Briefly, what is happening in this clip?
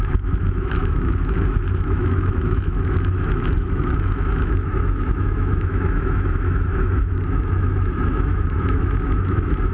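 Wind buffeting a bike-mounted action camera's microphone together with the road bike's tyres rolling on tarmac at speed: a steady low rumble with a constant hiss and hum above it.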